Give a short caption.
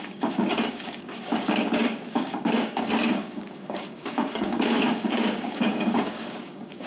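Wooden spatula stirring and mashing rice flour into hot water in a non-stick kadai, with irregular scrapes and knocks against the pan as the mixture thickens into a stiff dough.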